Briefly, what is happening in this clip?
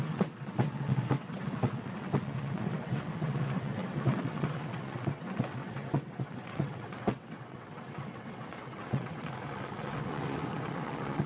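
Inside the cabin of a Beagle Pup 150 at landing.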